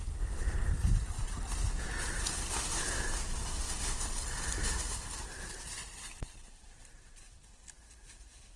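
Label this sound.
footsteps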